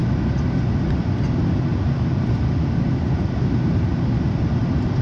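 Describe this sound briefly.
Jet airliner cabin noise during the climb after takeoff: the steady, deep rumble of the engines and rushing air heard inside the passenger cabin, with a faint steady whine above it.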